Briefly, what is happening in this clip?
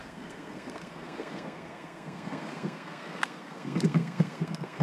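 Water lapping against a plastic kayak hull, with scattered small clicks and knocks as the kayak's metal landing-gear lever and rail mount are handled.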